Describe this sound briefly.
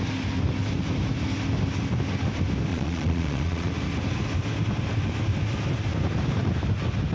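Steady rushing wind buffeting the phone's microphone from a moving vehicle, mixed with road noise and a faint low engine hum.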